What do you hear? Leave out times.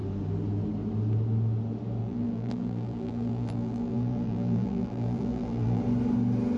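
Lamborghini Huracán's V10 engine running at low revs as the car drives slowly past.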